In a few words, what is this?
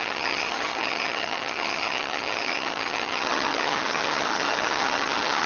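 truck engine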